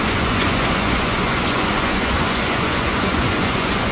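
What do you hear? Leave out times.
Steady rain falling on wet asphalt pavement and grass: an even hiss of rain with a few sharp drop ticks scattered through it.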